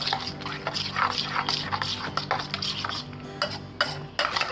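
A metal spoon stirring a thick yogurt marinade in a small stainless steel bowl, clicking and scraping against the bowl's sides in quick, irregular strokes.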